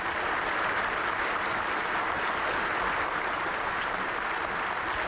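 Audience applauding, swelling in at the start and then holding steady.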